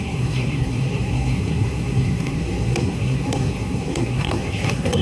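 Steady low hum of a running LG window air conditioner with a rotary compressor. Several sharp clicks come over it, the GE window air conditioner's selector switch being pressed while the unit fails to start, a switch the owner suspects is bad or corroded.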